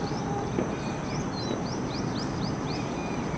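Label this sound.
train horn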